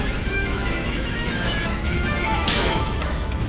spielsalon am abend, spielautomaten und billardtische
soundmap:
social ambiences, topographic field recordings